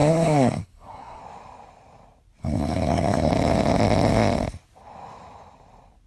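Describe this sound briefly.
Snoring in slow, even breaths.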